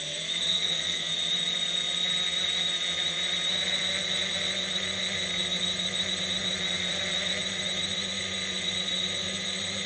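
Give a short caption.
A homebuilt Aeroquad multicopter's electric motors and propellers whirring in flight, heard from a camera on board.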